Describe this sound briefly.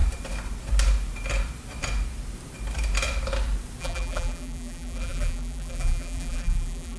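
Filleting knife clicking over the bones of a Dover sole as the fillet is cut away from the frame on a wooden board.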